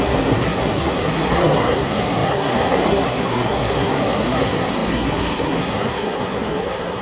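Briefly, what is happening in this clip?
Freight train of Taki 43000 oil tank cars hauled by an EH200 electric locomotive passing through at speed.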